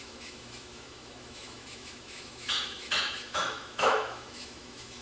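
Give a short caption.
Hammer striking a nail in the background: about seven uneven blows in two clusters.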